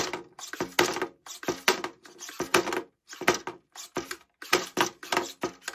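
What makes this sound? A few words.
combat robot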